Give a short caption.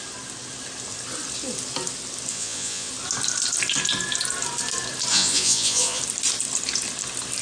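Breadcrumb-coated corn dogs deep-frying in hot oil: a steady sizzle.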